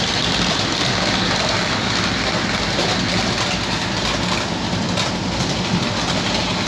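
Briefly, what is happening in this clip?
Roco H0-scale model trains running on the layout's track.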